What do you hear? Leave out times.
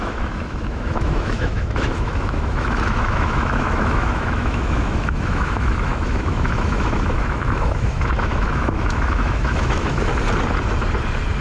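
Steady rush of wind on the camera microphone and rumble of a mountain bike's tyres on a fast trail descent, with occasional sharp knocks from the bike.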